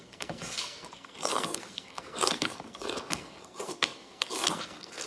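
A mouthful of cereal being chewed with milk, right at the microphone: a run of irregular wet crunches and clicks.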